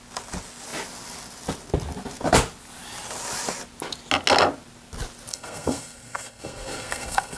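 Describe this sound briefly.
Cardboard shipping box being opened by hand: flaps and packing handled and rustled.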